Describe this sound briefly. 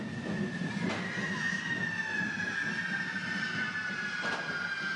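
Correfoc fireworks spraying sparks.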